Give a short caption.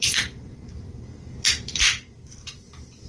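Sharp clicks and knocks.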